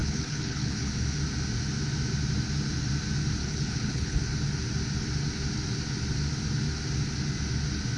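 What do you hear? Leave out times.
Steady whirring drone of computer cooling fans on GPU cryptocurrency-mining rigs, with a low hum under it and no changes.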